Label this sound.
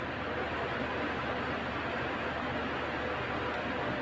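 spoon on bowl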